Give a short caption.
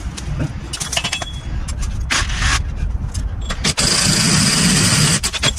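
Cordless DeWalt hammer drill driving a masonry hole saw into brick, running in bursts.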